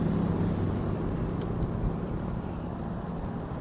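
Steady wind and road noise picked up by a chest-mounted action camera's microphone while riding a road bike, with a low hum underneath; it begins suddenly.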